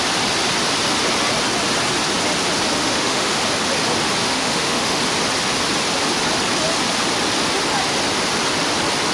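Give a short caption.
The Rhine Falls: the steady rush of a large waterfall's whitewater.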